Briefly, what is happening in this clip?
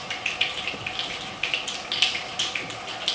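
A group of children rubbing their palms and snapping their fingers together, making a dense hiss scattered with small clicks that imitates falling rain in body percussion, over a faint steady hum.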